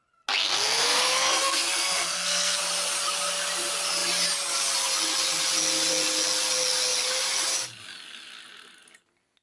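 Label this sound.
power tool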